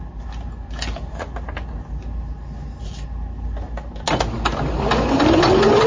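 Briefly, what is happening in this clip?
Domestic electric sewing machine stitching fabric.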